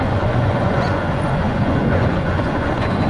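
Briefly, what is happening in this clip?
RC car's motor running, its pitch rising and falling as the car speeds up and slows down.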